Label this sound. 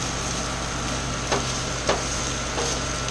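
kitchen fan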